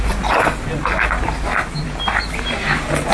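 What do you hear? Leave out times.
Indistinct voices of people talking in the background, with a few short sharp sounds.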